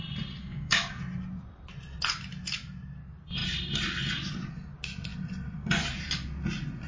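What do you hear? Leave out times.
Small plastic domino tiles clicking and clattering as they are picked up and slotted one by one into the toy domino train's plastic refill loader, in irregular clicks, over a steady low hum.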